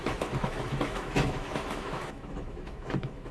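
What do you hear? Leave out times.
Moving train's carriage running, a steady rumble with irregular rattles and knocks.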